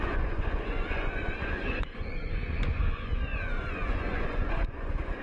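Wind blasting over the camera's microphone and the steady roar of a Bolliger & Mabillard inverted roller coaster train running fast along its steel track, with riders' wavering screams over it and a couple of sharp clicks.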